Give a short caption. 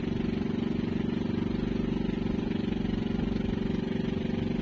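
Outrigger fishing boat's engine running steadily under way, with the rush of water from the wake along the hull.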